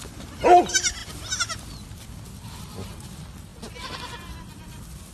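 A baby goat bleats once, a short call just under half a second in, followed by two brief high, wavering calls.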